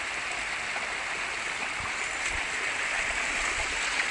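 Steady rush of a muddy river in flood, its swollen current running very fast.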